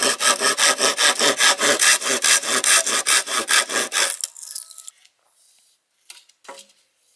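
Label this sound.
hand saw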